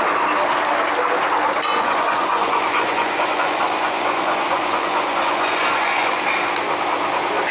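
A dog panting in a few loud, breathy puffs near the end, after a stretch of light clicks and clinks from its metal chain leash and claws on tile.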